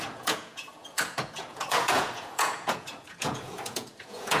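Hand tools clattering and clicking against a perforated steel workbench as they are picked through and moved: a dozen or so irregular sharp knocks, the loudest about two seconds in.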